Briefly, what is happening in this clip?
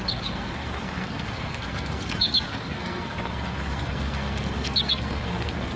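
Water trickling steadily through an artificial garden stream, over a low background rumble.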